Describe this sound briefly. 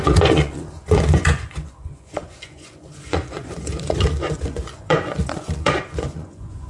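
Peeled mandarin segments and lemon slices tipped from a bowl into a plastic blender jug: a run of irregular soft knocks and thuds of fruit and bowl against the jar.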